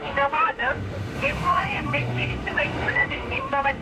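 Speech: a woman addressing a crowd in Tamil through a handheld microphone, with a low steady hum in the background.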